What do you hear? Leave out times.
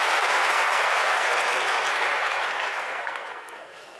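Large audience applauding and laughing in response to a joke.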